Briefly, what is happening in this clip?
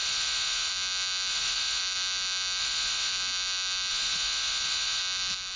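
Electric beard trimmer buzzing steadily.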